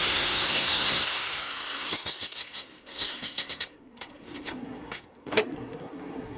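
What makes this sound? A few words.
welding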